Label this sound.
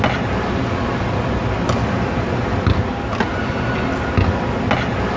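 soccer ball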